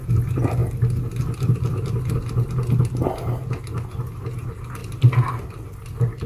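Light, irregular clicks and taps of hands handling the compound slide and its crank handle on a 7x14 mini lathe, over a steady low hum.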